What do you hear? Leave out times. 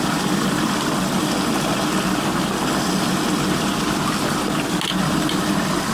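Water rushing round a deep whirlpool vortex, a steady churning noise with a steady hum beneath it. A few sharp clicks stand out.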